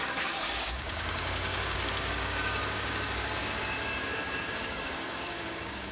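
Rolls-Royce Silver Spur's 6.75-litre V8 idling steadily just after being started, a low, even rumble.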